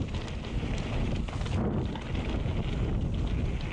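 Wind buffeting the microphone of a mountain bike's handlebar camera as the bike runs fast down a dirt trail. Under it, a steady rumble from the tyres on the dirt, with scattered small knocks and rattles from the bike.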